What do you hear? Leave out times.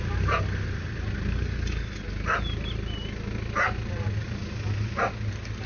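Cheetahs giving short, sharp snarls and spits at a black-backed jackal near their kill.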